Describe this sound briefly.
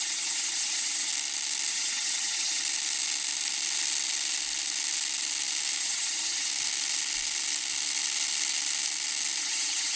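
Meccano model helicopter's small motor and gearing running steadily, a constant high-pitched whir as it spins the main and tail rotors.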